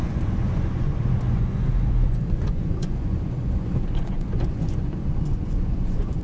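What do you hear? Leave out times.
Mitsubishi Fuso truck's diesel engine running under way, heard from inside the cab.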